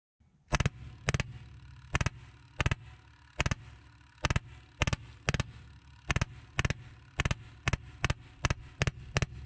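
Rapid semi-automatic shots from a .22 calibre HPA air rifle, about sixteen sharp cracks, slightly faster toward the end, over a steady low hum.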